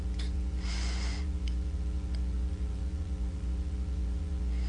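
Steady low hum with no speech, with two faint brief hisses, one about a second in and one near the end, and a few faint ticks.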